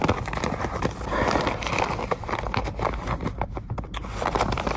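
A folded paper letter being unfolded and handled: rustling and crinkling with many quick crackles.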